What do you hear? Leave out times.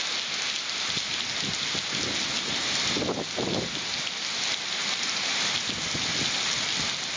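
Torrential rain pouring down on a paved street, a loud steady hiss.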